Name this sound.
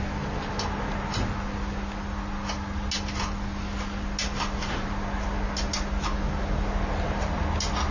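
hand tools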